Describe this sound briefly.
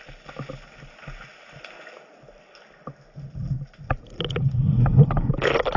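Knocks and thumps on a fishing kayak's hull, with gurgling water.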